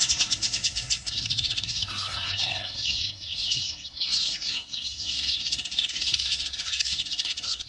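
A flock of sparrows chirping and chattering at once, a dense, continuous high twittering with many quick overlapping chirps. A fainter, lower drawn-out call sounds briefly near the end.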